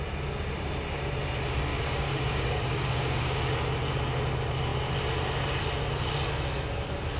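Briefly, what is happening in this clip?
Hitachi EX3600 mining excavator's diesel engine running steadily as the machine digs and swings, a deep continuous engine hum.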